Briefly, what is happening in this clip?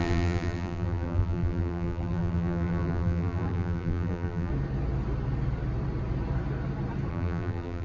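Vehicle engine idling.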